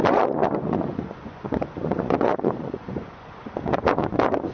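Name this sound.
wind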